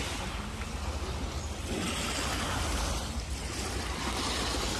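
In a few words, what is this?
sea waves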